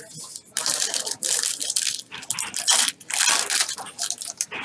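Foil wrapper of a football trading card pack being torn open and crinkled by hand: a run of irregular crackles, loudest about three seconds in.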